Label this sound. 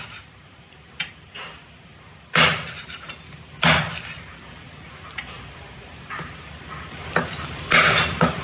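cleaver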